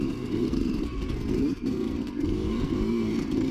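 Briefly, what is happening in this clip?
Enduro dirt bike engine running under throttle, heard close up from on the bike as it rides over rough ground.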